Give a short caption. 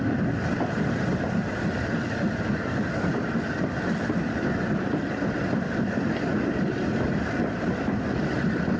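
Steam locomotive running tender-first, heard from its footplate: a steady running din of the engine and its wheels on the rails, with wind on the microphone.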